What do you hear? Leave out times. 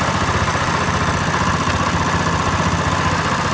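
Engine of a 7 hp Mitsubishi MR800 walk-behind hand tractor starting up.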